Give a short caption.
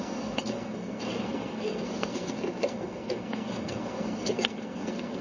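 Oil catch can bowl being unscrewed by hand from its mounted head.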